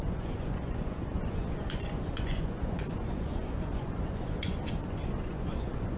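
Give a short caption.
A metal fork clinking and scraping against a white dish a few times as a fried egg is worked out onto toast.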